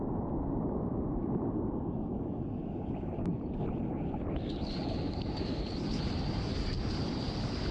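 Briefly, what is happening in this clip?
Wind buffeting the microphone over the rush of surf as a kayak is paddled out through breaking waves.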